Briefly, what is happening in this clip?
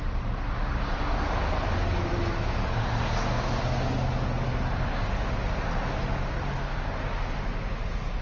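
Road traffic at a busy intersection.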